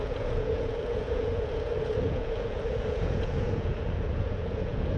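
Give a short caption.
Road noise from riding a Brompton folding bike in city traffic: a steady mid-pitched whir over a low rumble of wind and tyres.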